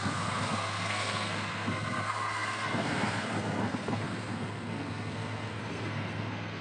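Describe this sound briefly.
Motorboat engine running steadily as it tows a water-skier, with the rush of water and spray.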